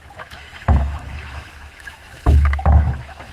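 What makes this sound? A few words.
waves on hull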